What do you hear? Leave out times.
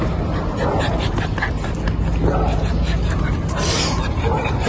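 A dog panting and whimpering as it is hugged and greets a person.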